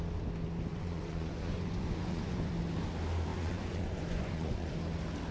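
Yamaha outboard motor running steadily as the boat trolls, over the rushing of its wake and wind on the microphone.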